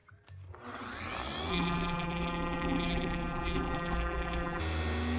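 Makita electric polisher switched to spin mode, its motor whining up to speed about half a second in and then running steadily as the wool pad buffs compound on a plastic headlight lens.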